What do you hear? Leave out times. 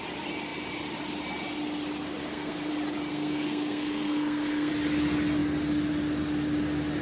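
Steady loud machinery noise beside a parked Airbus A330-200 on the apron.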